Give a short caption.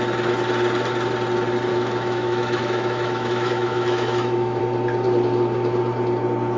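Ryobi 10-inch benchtop drill press switched on with a click, its motor running with a steady hum while a twist bit is fed down into a wooden board.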